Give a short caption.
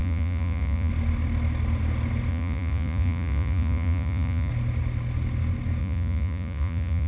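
Piston engine and propeller of a single-engine light aircraft running steadily at low power while taxiing.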